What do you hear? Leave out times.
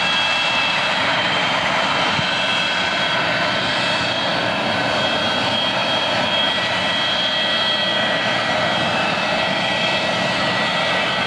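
Boeing 737-200's Pratt & Whitney JT8D turbofan engines at taxi power: a steady high whine over a constant rush of jet noise.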